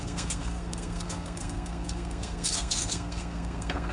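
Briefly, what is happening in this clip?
Plastic measuring spoon smearing barbecue sauce across a baked pizza crust.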